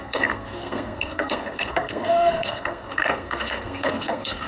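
Steel spoon stirring and scraping a thick flour-and-water paste in a stainless steel bowl, with irregular clinks of the spoon against the bowl's sides.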